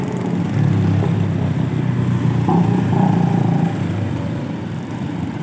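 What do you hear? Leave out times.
Street traffic with motorcycle and auto-rickshaw engines passing.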